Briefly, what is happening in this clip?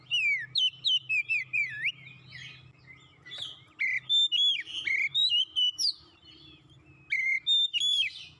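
Oriental magpie-robin singing in full voice.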